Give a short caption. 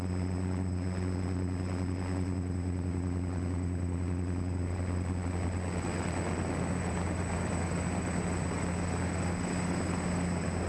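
DJI F450 quadcopter's four SunnySky 980KV brushless motors spinning 10-inch props in flight, heard from the camera on board: a steady multi-pitched drone whose tones shift as the throttle changes.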